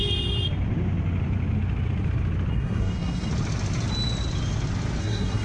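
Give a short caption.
Motorcycle engines running steadily as a large group of bikes rides slowly together through traffic.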